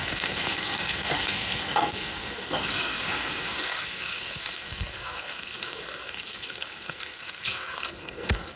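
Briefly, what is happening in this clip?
Thick beef steak sizzling on a wire grill grate over glowing charcoal.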